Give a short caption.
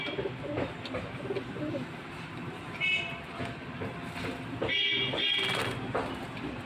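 Pigeons cooing.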